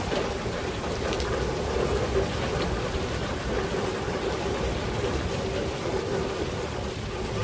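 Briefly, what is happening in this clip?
Steady rain falling in a thunderstorm.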